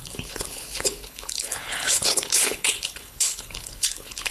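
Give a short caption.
A person eating rice, curry and meat by hand: chewing and biting, with a steady stream of small clicks and crackles as the fingers mix gravy into the rice.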